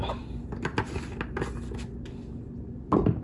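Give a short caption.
Kitchen handling sounds on a countertop.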